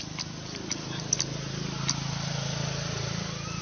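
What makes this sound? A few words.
monkey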